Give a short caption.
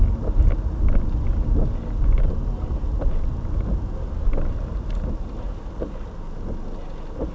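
Car cabin as picked up by a dash cam: a low road and engine rumble.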